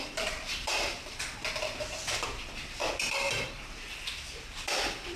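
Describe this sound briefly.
Plastic cups being set down one after another on a game board on a table.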